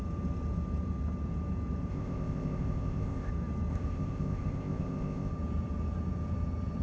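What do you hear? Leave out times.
Inside the cabin of a jet airliner on final approach: steady jet engine drone and airflow noise.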